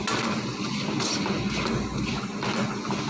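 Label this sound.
spatula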